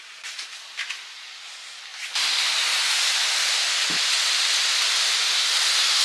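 Hose nozzle spraying a strong jet of water, a loud steady hiss that starts suddenly after faint rustling and cuts off sharply near the end. The water is wetting the plastic matting of a ski jump hill.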